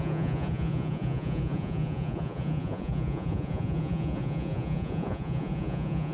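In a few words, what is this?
motorcycle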